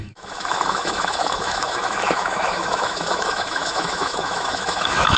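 A steady rushing splash of water beside a boat, with a few short clicks near the end.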